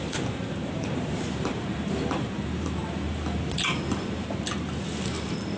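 A person biting and chewing soft, ripe papaya: faint, scattered wet mouth clicks, the loudest about three and a half seconds in.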